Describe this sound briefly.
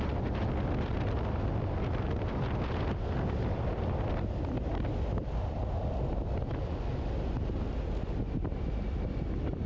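Loud, steady wind rush buffeting an action-camera microphone while riding a Yamaha NMAX scooter at speed.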